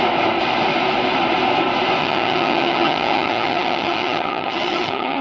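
Tecsun H-501X shortwave receiver in AM mode giving a steady rush of hiss and band noise as it is tuned up through the 31-metre band between stations.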